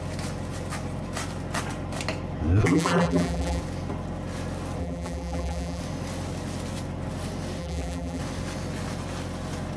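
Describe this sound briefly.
Clear plastic film crinkling and rustling as hands wrap crumbly pie-crust dough and press it into a ball.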